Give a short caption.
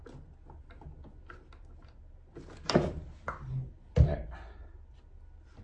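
Scattered clicks, clacks and thunks of a rifle bipod being handled: its legs pulled out to a longer setting and the rifle set down and shifted on a wooden table.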